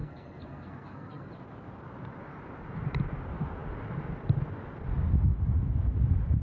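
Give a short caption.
Wind gusting against a camcorder's microphone, with uneven low rumbling buffets.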